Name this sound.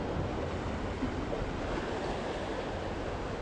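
ocean waves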